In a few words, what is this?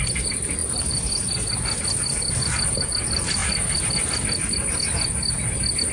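cricket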